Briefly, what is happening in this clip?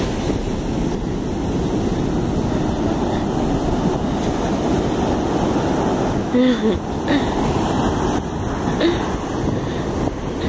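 Heavy surf breaking and washing up the beach, a steady rushing noise, with wind buffeting the microphone.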